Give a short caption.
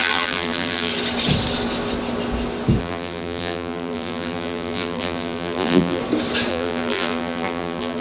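Salt poured from opened round canisters into a bin of warm water, a steady rushing hiss like running water.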